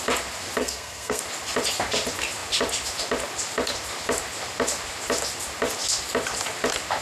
Rain leak falls from the roof into a plastic bucket, making a fast rythm
bucket, leak, rain, plastic, rythm